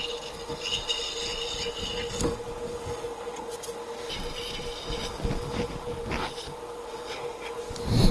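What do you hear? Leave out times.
Drill press with a 3.8 mm twist drill cutting through a metal plate: a steady motor hum.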